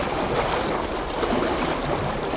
Waves crashing against a rocky shoreline at Lake Biwa north of Chomeiji.